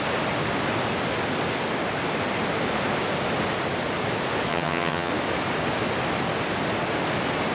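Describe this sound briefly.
Whitewater of Lava Falls rapid on the Colorado River rushing as a steady, unbroken roar of churning water.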